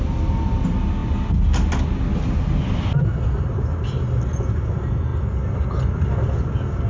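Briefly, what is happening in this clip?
Steady rumble of an ICE high-speed train running at speed, heard from inside the passenger car.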